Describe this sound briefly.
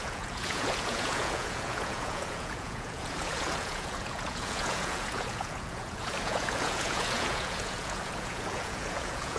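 Water running and trickling steadily.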